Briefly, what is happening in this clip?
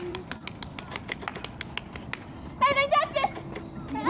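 Short shouted commands to a small dog running an agility course, with the dog barking a few times; the loudest bursts come in clusters, and a steady high-pitched whine runs underneath.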